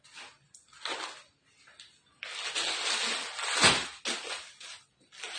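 Rustling and swishing of garments being handled and pulled from a pile, in irregular swishes with a denser stretch in the middle. A sharp thump about three and a half seconds in is the loudest sound.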